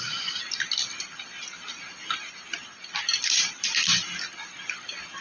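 Bare fingers gathering rice and side dishes on a plate, making small clicks and ticks. There is a sharp click at the start and a short run of louder clicks about three to three and a half seconds in.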